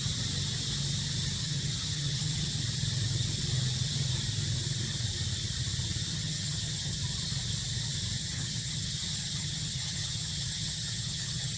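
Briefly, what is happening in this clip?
Steady, high-pitched drone of an insect chorus, unbroken throughout, over a low rumble.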